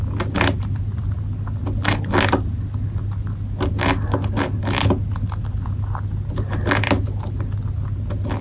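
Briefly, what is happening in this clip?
Long-haired hamster gnawing a dry, crumbly piece of food.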